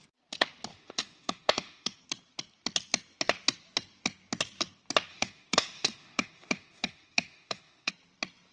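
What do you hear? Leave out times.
A large fixed-blade knife chopping into a standing stick of wood, with a series of sharp strikes.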